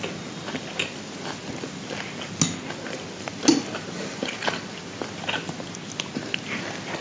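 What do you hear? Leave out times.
Close-miked eating sounds: a person biting and chewing crunchy food.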